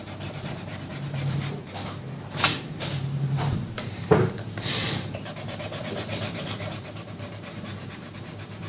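Felt-tip marker scratching back and forth on paper as a drawing is coloured in, faint and quickly repeated, with a couple of small knocks about two and a half and four seconds in.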